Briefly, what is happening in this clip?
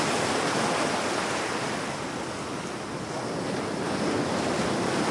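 Baltic Sea surf.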